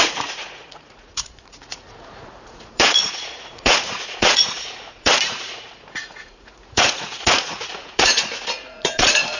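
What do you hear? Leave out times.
Handgun shots fired during an IPSC stage run, about a dozen loud shots in singles and quick pairs, each with an echoing tail, and short pauses between strings as the shooter moves to new positions.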